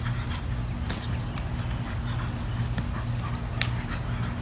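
A dog and a domestic duck scuffling on grass: scattered soft footfalls and a few short, sharp clicks over a steady low hum.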